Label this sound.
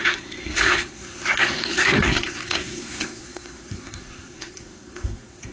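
footsteps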